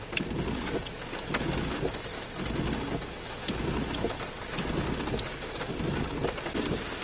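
Rain drumming on a vehicle's roof during a hailstorm, heard from inside the car: a steady surging rumble with many scattered sharp ticks of individual impacts.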